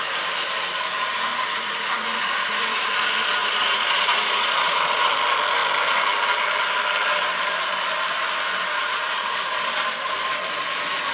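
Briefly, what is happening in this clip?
Model railway locomotive and wagons running on sectional track.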